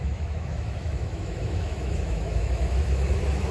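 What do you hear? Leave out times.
Street traffic at an intersection, with cars and a small shuttle bus driving past over a steady low rumble.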